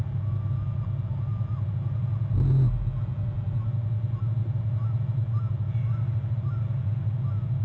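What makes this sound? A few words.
rumble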